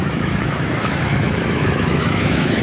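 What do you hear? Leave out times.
Highway traffic passing, a steady rumble of engines and tyres.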